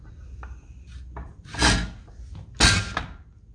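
Sopito all-metal lever-action french fry cutter slicing a potato: a few light metal clicks as the potato is loaded, then two loud rasping strokes about a second apart as the plunger forces it through the steel blade grate.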